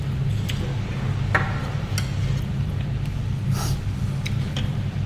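Eating sounds at a table: scattered light clicks and taps of utensils against bowls over a steady low hum.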